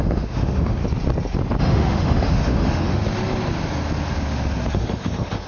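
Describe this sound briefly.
Loaded logging truck's diesel engine revving up and down again and again as it labours under load through deep mud, over a steady low rumble.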